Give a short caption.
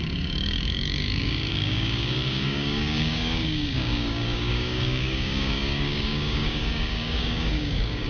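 2022 Zamco 250 motorcycle engine pulling away.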